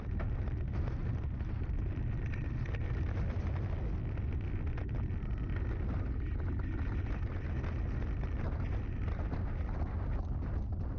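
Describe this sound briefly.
Wind buffeting the microphone of a handlebar-mounted camera on a mountain bike ridden fast, a steady low rumble, over the noise of knobby tyres on gravel, grass and dirt trail with many small knocks and rattles from the bike.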